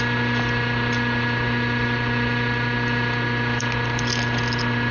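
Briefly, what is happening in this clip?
Steady electric hum of an idle industrial sewing machine's motor, with a few light handling clicks.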